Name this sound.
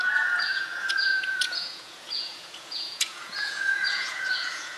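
rooster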